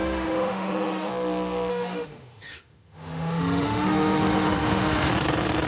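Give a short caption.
Turbocharged drag-racing pickup doing a burnout on its rear slicks.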